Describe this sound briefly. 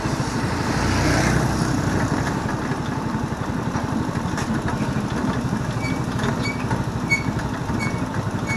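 Street traffic.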